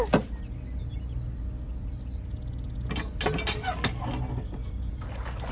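Light knocks and soft water sounds as small box moulds are pushed down into shallow muddy water, over a low steady hum. A short falling tone sounds at the very start.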